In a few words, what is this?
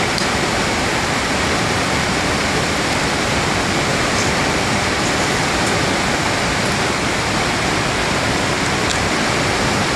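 river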